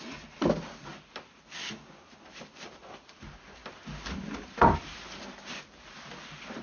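Rustling and rubbing as a felt trunk liner is laid into a car's trunk and pressed flat by hand, with a sharp knock about four and a half seconds in.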